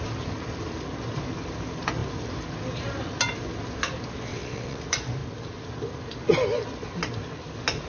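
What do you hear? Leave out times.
Mango talkari sizzling and bubbling in a pot on high heat as its cooking water cooks off, while a metal spoon stirs and mashes the mango pieces. The spoon makes scattered sharp knocks against the pot.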